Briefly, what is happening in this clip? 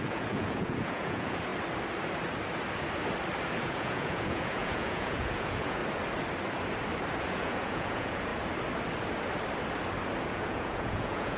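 The River Enz in spate, its fast white water rushing by in a steady, even noise. It carries a lot of water, which he thinks is from recent rain and perhaps snowmelt.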